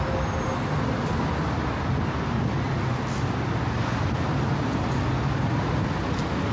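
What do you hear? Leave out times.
City street traffic: a steady low rumble of passing cars and buses on the avenue.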